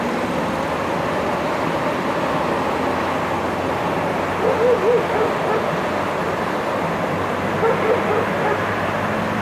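DR class 50 steam locomotive pulling away, heard from afar as a steady rushing of exhaust and steam. Two short bouts of wavering calls break in, about four and a half and about seven and a half seconds in.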